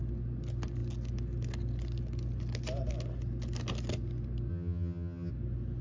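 Foil booster-pack wrapper crinkling and tearing open as trading cards are slid out, a run of sharp crackles that stops about four seconds in. A steady low hum runs underneath.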